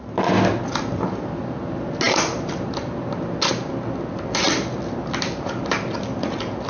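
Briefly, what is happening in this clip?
A clear plastic blister pack being pried open and handled.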